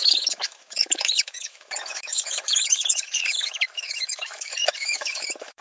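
Marker tip squeaking and scratching across paper in quick, irregular strokes as a drawing is coloured in.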